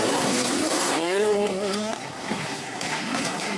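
Rally car engine revving hard and wavering in pitch as the car slides through a gravel corner. In the last second, sharp knocks and clatter as the car tips over onto its side.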